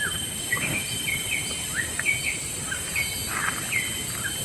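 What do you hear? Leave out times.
Birds chirping: many short, quick, falling notes scattered throughout, over a steady high insect drone.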